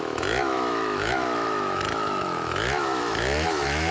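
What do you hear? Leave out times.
Stihl MS070 two-stroke chainsaw running loud, its engine pitch wavering.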